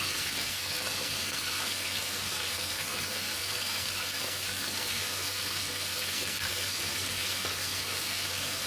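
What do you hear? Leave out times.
Whole tilapia deep-frying in hot oil: a steady sizzle of bubbling oil around the fish.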